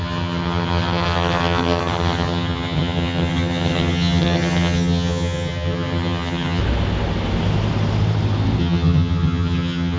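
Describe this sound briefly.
Vintage and modern cars driving past one after another on an asphalt road, each one's engine and tyre noise swelling as it nears and fading as it goes.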